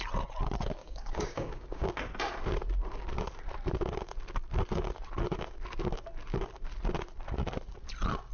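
A person crunching and chewing hard clear ice, biting it into pieces with rapid, irregular crunches several times a second.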